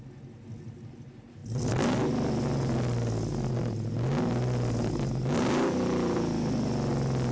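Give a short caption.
Jeep Wrangler JK's swapped 5.7 Hemi V8 heard at the tailpipe, idling steadily.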